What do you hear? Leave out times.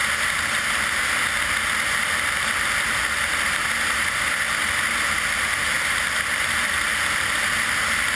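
Steady, loud drone of a light aircraft's engine and propeller in flight, mixed with the rush of airflow over an externally mounted GoPro camera; the sound holds even throughout with no change in power.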